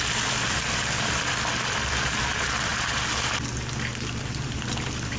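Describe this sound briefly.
Coated chicken wings deep-frying in hot oil in a small pot.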